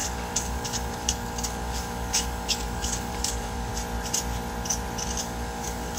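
Small knife scraping the thin skin off a small potato: faint short scrapes and clicks at an irregular pace, a few a second, over a steady low hum.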